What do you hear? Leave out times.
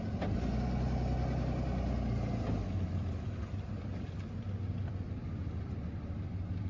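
Flatbed tow truck's engine pulling away.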